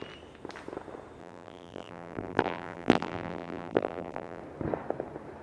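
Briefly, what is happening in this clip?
Neighbourhood fireworks going off: a dense run of bangs, booms and crackling pops.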